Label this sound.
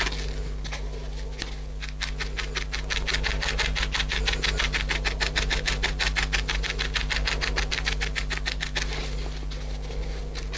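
felting needle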